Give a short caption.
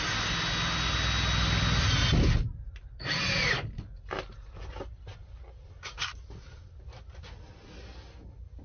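Cordless drill driving screws up into a van's plastic ceiling panel.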